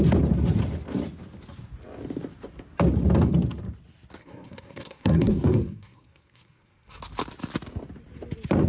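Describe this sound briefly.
Snow being shovelled.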